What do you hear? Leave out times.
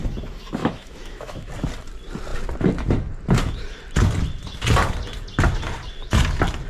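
Footsteps on corrugated metal sheets strewn with dry leaves.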